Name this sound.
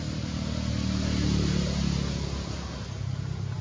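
vehicle engine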